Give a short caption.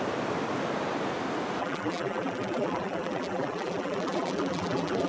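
Small ocean waves breaking and washing up a sandy beach: a steady rush of surf that swells and eases gently.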